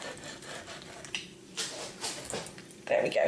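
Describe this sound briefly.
Chef's knife skinning a raw salmon fillet on a chopping board: quiet scrapes and wet squelches of the blade working between skin and flesh.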